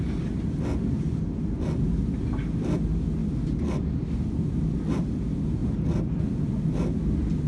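Ballpoint pen tip scratching across paper in short hatching strokes, about one stroke a second, over a steady low room hum.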